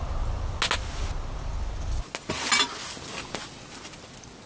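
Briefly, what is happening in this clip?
Small wood campfire crackling with several sharp, separate pops.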